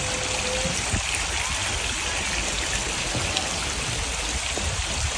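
Water running steadily into a pond, heard over a low rumble of wind on the microphone.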